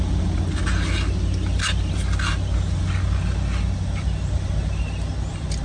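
A plastic spoon scraping and clicking in a foam cup of chili, a few short strokes about a second or two in, over a steady low rumble.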